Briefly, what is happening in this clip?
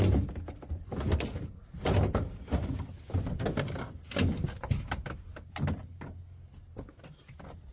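Knocks and clunks of parts being pulled out of a car's interior during a strip-down.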